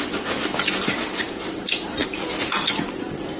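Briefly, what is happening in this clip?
A metal spoon clinking against a ceramic soup bowl: a handful of scattered sharp clinks.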